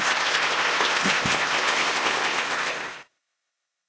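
Audience applauding, a dense patter of many hands clapping that cuts off suddenly about three seconds in.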